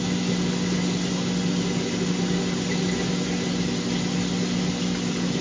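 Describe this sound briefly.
Steady low hum of aquarium pumps and filtration, with an even hiss of circulating water, unchanging throughout.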